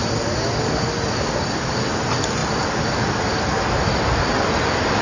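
Insects trilling steadily, a continuous high-pitched sound over a faint low background hum.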